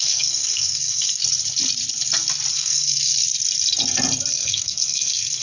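An egg frying in hot oil in a karahi, a steady high sizzle.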